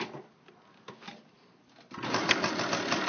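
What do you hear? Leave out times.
Garelli Monza GT moped's small two-stroke engine starting up: a few clicks.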